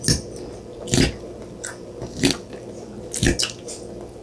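A person chewing food, with four sharp clicks about a second apart.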